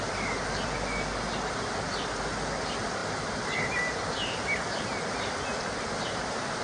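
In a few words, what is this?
birds, frying oil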